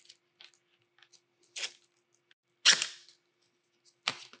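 Battery strap being pulled through slots in a carbon-fibre drone frame plate: short scraping and rustling bursts, three main ones, the loudest about three seconds in, with a few small ticks between them.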